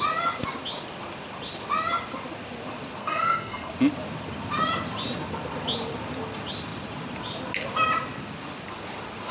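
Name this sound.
chicken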